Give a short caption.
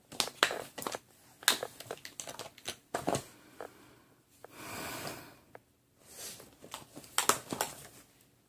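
Makeup items being rummaged through and handled by hand: a run of clicks, knocks and crinkling rustles.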